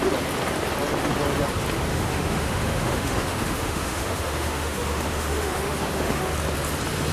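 Hurricane wind and driving rain: a steady, heavy hiss of wind-driven rain over a low rush of wind.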